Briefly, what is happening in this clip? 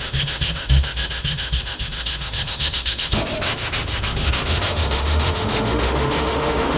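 Sandpaper rubbed back and forth in quick strokes over a primed model truck cab.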